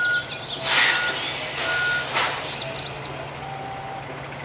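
Car-carrier truck's reversing alarm giving repeated steady beeps over its engine running. Short bursts of hiss come about one and two seconds in, and birds chirp faintly.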